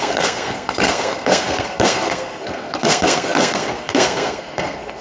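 Fireworks display: a rapid, unbroken run of sharp bangs from shells bursting, about three a second.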